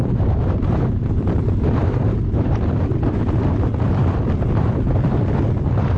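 Heavy wind buffeting on a motorcycle-mounted camera's microphone at cruising speed, over the low, steady running of the Harley-Davidson's V-twin engine.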